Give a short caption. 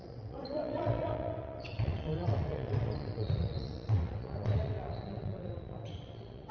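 Basketball being dribbled on a wooden gym floor, with sneakers squeaking and players' voices.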